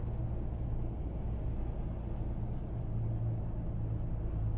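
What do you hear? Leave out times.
Ford F-650 tow truck heard from inside the cab while driving on the interstate: a steady low engine drone with tyre and road noise.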